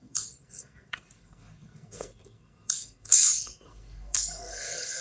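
Close-up mouth sounds of eating by hand: scattered wet chewing clicks and lip smacks, with a louder hissing slurp a little past three seconds in and a longer noisy one near the end.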